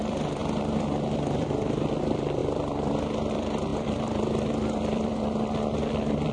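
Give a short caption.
A BK 117 twin-turbine rescue helicopter running with its rotors turning as it sits on a grass field: a steady turbine whine over the regular beat of the main rotor.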